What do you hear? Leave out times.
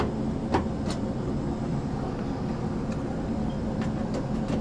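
Indoor air-conditioning unit running with a steady hum, with scattered sharp clicks and taps of a screwdriver working the screws of its metal access panel.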